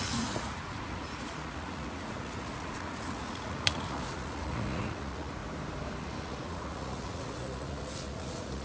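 Steady low background rumble of distant road traffic, with one sharp click about three and a half seconds in.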